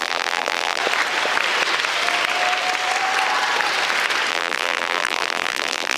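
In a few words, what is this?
applause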